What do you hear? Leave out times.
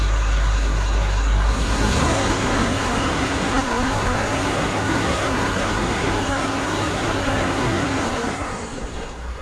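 Komatsu SAA6D114E-3 six-cylinder diesel engine of a PC300LC-8 excavator running at idle.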